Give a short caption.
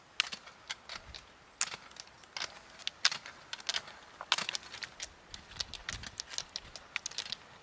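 Roller skiers' carbide pole tips clicking sharply on asphalt as they skate by.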